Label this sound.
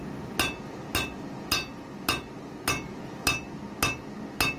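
hammer on anvil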